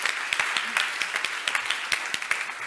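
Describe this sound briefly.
Audience applauding.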